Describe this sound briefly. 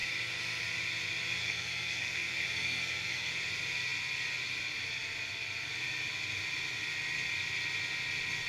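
Snowmobile engine running steadily at trail speed, heard from the rider's seat, its pitch drifting gently up and down, with a steady high whine over it.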